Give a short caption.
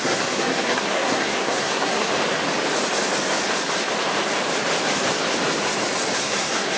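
Freight train's cars, centerbeam flatcars and boxcars, rolling past close by: a loud, steady rumble with the clickety-clack of wheels over rail joints.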